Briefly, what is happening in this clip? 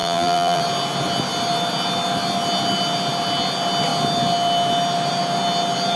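Electric Prep/Master concrete floor grinder running steadily as its grinding head works across a concrete floor: constant machine noise with a steady whine.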